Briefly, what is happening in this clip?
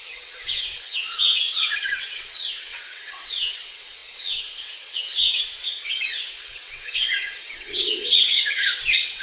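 Several wild songbirds singing and chirping at once, short high notes overlapping throughout.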